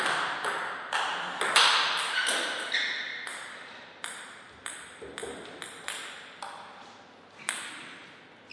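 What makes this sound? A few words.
table tennis ball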